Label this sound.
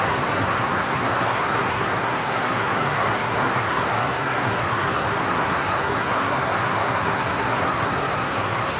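waterfall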